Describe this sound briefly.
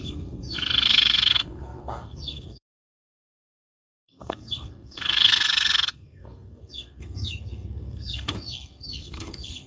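White-bibbed babbler (tepus pipi perak) calling.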